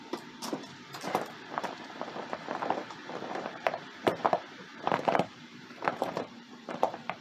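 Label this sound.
vehicle handling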